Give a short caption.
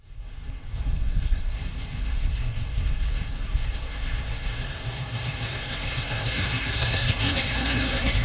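The GM 350 cubic-inch V8 crate engine of a 1973 Chevrolet Camaro Z28, fed by a Holley four-barrel carburetor, running with its exhaust rumble.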